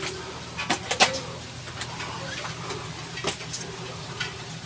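A few sharp taps and clicks, about a second in and again around three and a half seconds in, over a faint steady background hum.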